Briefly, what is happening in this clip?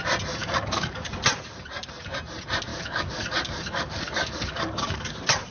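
Large horizontal single-cylinder stationary gas engine running, its valve gear and moving parts clattering in a fast, steady rhythm, with a few louder clacks now and then.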